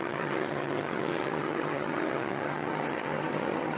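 Several dirt late model race cars' V8 engines running at racing speed together, loud and continuous, their pitches drifting up and down as the cars go around the dirt oval.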